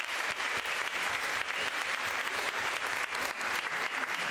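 Audience applauding, many hands clapping at once in a dense, steady run.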